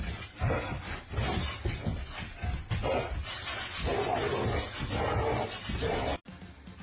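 A dog barking several times in play, with scuffing and rattling sounds beforehand. The sound cuts off abruptly shortly before the end.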